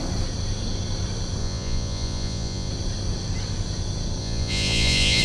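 A faint, steady chorus of high-pitched insect trills from the tropical forest. Near the end, a much louder insect drone cuts in suddenly.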